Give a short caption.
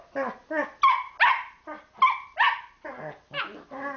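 Two rough collies, a nine-week-old puppy and an adult, play-wrestling: a rapid run of growls and short barks.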